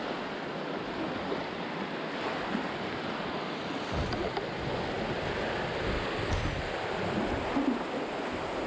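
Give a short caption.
Fast creek current rushing steadily.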